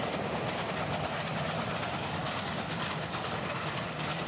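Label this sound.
steam train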